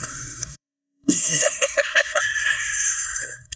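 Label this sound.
laughter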